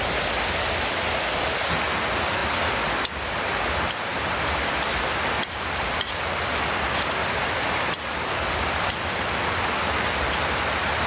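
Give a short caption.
Squid, bell peppers, onion and scallions sizzling in a hot wok as they are stir-fried: a steady, even hiss with a few faint clicks.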